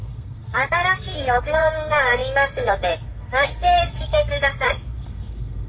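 Sharp fax-telephone speaking a recorded female voice prompt in Japanese through its built-in speaker, starting about half a second in and lasting about four seconds, over a low steady hum.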